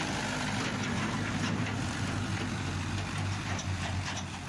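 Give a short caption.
Diesel tractor engine running as the tractor pulls a loaded trolley over mud.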